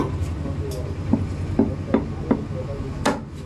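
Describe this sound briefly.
Butcher's cleaver chopping fresh mutton.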